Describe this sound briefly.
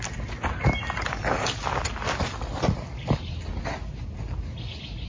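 Irregular footsteps with scattered light clicks over a low outdoor rumble.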